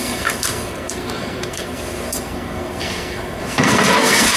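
A few light clicks as a spatula and utensils are set down on a counter, then, near the end, a loud scrape of a stainless steel mixing bowl dragged across a granite countertop.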